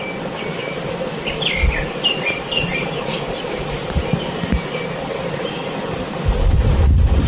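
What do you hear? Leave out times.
Small birds giving short chirps on and off, an evening bird chorus.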